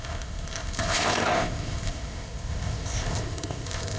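A wooden interior door being opened by its brass knob: a short rustling rush about a second in, then a few light clicks near the end.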